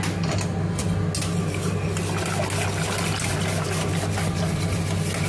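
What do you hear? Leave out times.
Food being grated on a handheld metal rasp grater, in several bursts of quick scraping strokes, over a steady low hum.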